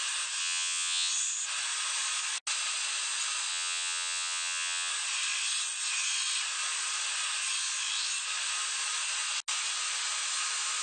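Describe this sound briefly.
Belt grinder running with a steady hiss from the moving abrasive belt.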